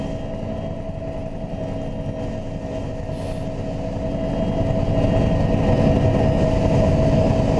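Helicopter in flight, heard from on board: a steady engine whine over a fast low beat of the rotor. It grows louder about halfway through.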